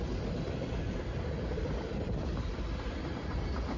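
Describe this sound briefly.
Freight cars of a long mixed freight train rolling past close by: the steady running noise of steel wheels on the rails, with clickety-clack over the rail joints.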